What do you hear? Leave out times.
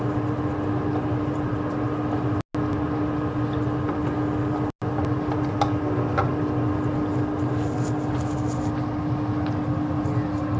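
Chicken curry simmering in a frying pan on the stove, with small scattered pops over a steady low hum.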